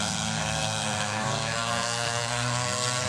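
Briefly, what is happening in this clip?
Several demolition derby cars' engines revving up and down over and over as they drive and ram.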